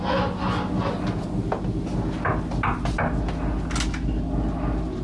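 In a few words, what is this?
door knock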